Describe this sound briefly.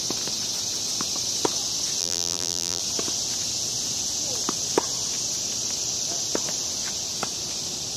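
Tennis rally on a hard court.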